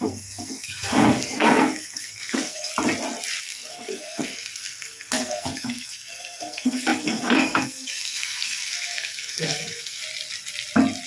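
Dry fish and vegetables sizzling as they fry in spices in a speckled nonstick kadhai, with a spatula stirring and giving irregular scrapes and knocks against the pan.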